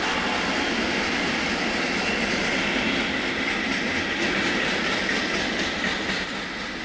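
Container freight train rolling past: a steady rumble of wagon wheels on the rails, with quick clicks of wheels over rail joints and points, busiest about three and a half to five and a half seconds in. It eases off a little near the end.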